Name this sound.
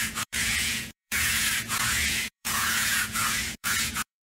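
rustling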